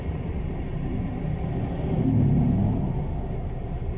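Low road and engine rumble inside the cabin of a moving Suzuki Lapin kei car, swelling louder for about a second a little past two seconds in.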